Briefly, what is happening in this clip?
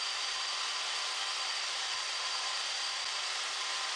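Corded circular saw cutting a quarter-inch Lexan polycarbonate sheet.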